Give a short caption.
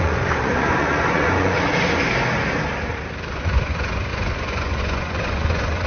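Diesel engines running.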